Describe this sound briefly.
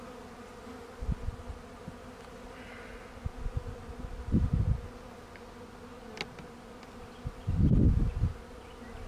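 A swarm of honeybees buzzing around their hive: a steady, even hum. A few dull low thumps break in.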